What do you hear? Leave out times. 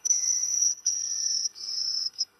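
A hazel grouse call: three long, high, thin whistles.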